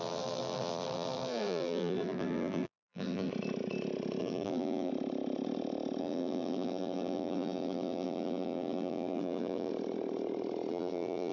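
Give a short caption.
Petrol chainsaw running under load in a cut.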